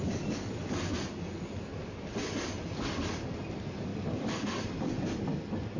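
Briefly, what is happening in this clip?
Container wagons of a JR Freight train rolling past close by, a loud steady rumble broken by repeated clacks as the wheels cross the rail joints.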